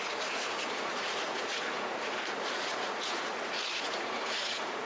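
Paper towel rubbing and rustling against the small steel check-valve plunger of an oil pump as it is wiped out, in a series of short scratchy strokes.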